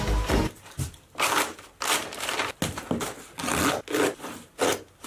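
Utility knife slicing through packing tape on a cardboard parcel: a series of short, separate scraping strokes, with the tape and wrapping crinkling as it is cut open.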